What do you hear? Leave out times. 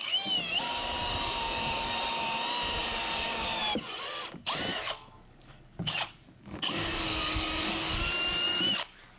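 Cordless drill with a step bit boring a 1-inch hole through a snowmobile's plastic side panel. Its motor whines in three long runs with short blips of the trigger between them.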